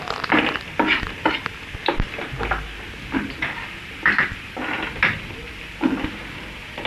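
Garlic pieces frying in hot oil in a metal pan for a tarka, stirred with a metal spoon that scrapes and clicks against the pan at irregular moments. A single sharp knock a little over one and a half seconds in.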